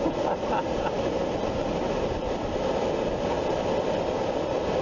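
Waterfall cascade rushing steadily, the whitewater close to the microphone.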